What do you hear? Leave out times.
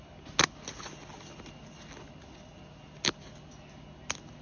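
Stitching in a camouflage uniform seam being cut with a small handheld razor blade: irregular sharp snaps as the threads part, about nine in all, over a steady low hum.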